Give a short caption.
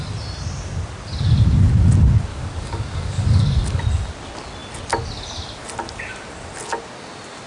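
Hand tools working a chestnut beam.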